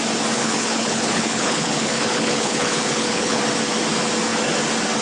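Foliant roll laminating machine running: a steady, even rush of machine noise with a faint steady hum under it.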